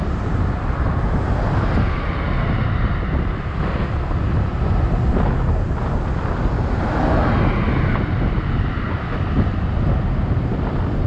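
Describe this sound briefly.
Wind buffeting a GoPro action camera's microphone on a moving scooter, with the scooter's engine and road traffic under it. The noise swells a few times as other vehicles go by.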